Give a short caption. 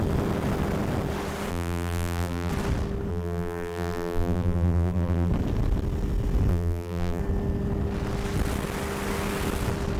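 Microlight trike's engine opening up from a low idle to full take-off power.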